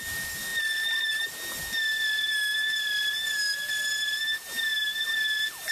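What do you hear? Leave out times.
Electric sheet (orbital) sander running against plywood: a steady high whine over a hiss, its pitch wavering slightly as it is pushed along the work.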